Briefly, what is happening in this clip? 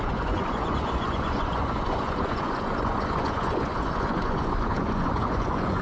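Steady rushing noise with no distinct events.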